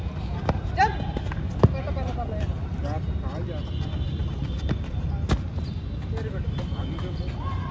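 Distant voices of several people calling and talking across an open ground, over a steady low rumble, with a few sharp knocks, the loudest about two seconds in and another past the middle.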